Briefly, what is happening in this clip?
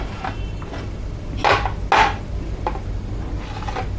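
Bowls knocking lightly on a serving tray as they are picked up and set down: a few short knocks.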